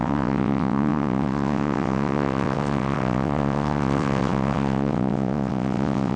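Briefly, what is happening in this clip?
Walk-behind lawn mower engine running steadily at a constant speed.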